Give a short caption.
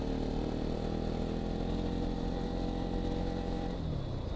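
Motorcycle engine under way, its note climbing as it pulls.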